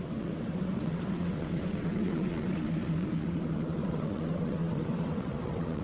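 A steady mechanical drone with a low hum, like a distant engine.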